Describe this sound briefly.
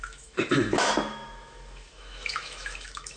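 Wet sloshing and dripping as a piece of veal is pulled out of a tray of salted soaking water.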